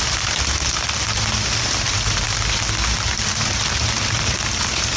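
Light rain pattering steadily on a tarp overhead, with small irregular ticks of drops, while a Ziploc bag's zipper seal is pressed shut with faint clicks.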